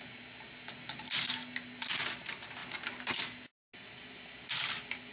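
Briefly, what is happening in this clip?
Plastic balls running through a K'nex ball machine: irregular sharp clacks as the balls drop and knock against the plastic track and pieces.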